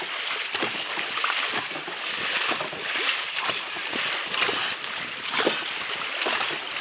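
Dragon boat paddles splashing and pulling through the water in a steady stroke rhythm, with water rushing past the hull and wind on the microphone.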